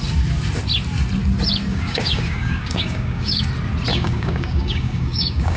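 Birds chirping: a steady run of short, high, falling notes about twice a second, with a couple of sharp ticks among them.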